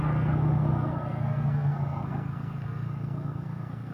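A steady low engine hum, even in pitch, slowly fading away.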